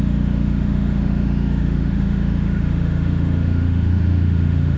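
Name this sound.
motorcycle engine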